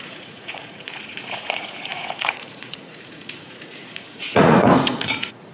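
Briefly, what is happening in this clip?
Kitchen handling sounds while pancake batter is made in a ceramic bowl.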